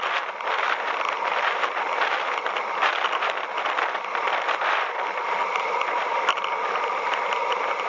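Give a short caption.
Steady rushing wind and tyre noise of a road bicycle riding at speed, heard through a camera mounted on the bike, with occasional sharp knocks from bumps in the road.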